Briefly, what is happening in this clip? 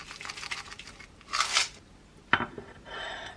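Kitchen knife knocking on a wooden cutting board as golden kiwi is cut.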